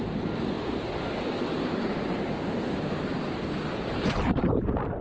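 Whitewater rapids rushing and crashing against a paddleboard, a dense steady roar with wind on the microphone. Near the end the roar gives way to muffled, irregular splashing.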